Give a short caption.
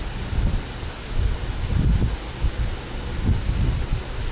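Uneven low rumble of noise on the microphone, like wind or handling, with no voice over it.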